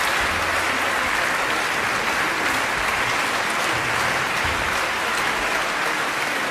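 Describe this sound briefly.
Large audience in a concert hall applauding steadily.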